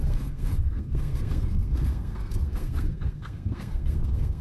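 Camper van on a rough, bumpy road, heard from inside the cabin: a loud low road rumble with the interior rattling and knocking as everything is shaken about.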